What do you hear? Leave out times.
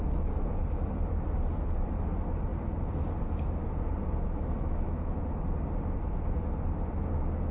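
Steady, even drone inside the cab of a Scania S650 truck cruising on the motorway: the deep rumble of its V8 engine mixed with tyre and road noise.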